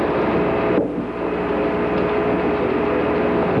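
Steady radio static: a hiss with faint steady humming tones through it, as on a noisy open communications channel. It cuts off abruptly just before speech resumes near the end.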